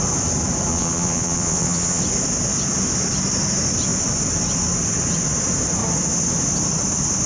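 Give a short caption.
A chorus of summer insects droning in a steady, unbroken high buzz. A few faint, short high chirps sit on top, with a low rumble of wind beneath.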